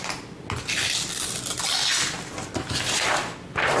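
Sheet of paper being torn along the edge of a plastic tear-guide ruler, in a series of short rips, slowly enough for the paper to take the guide's pattern.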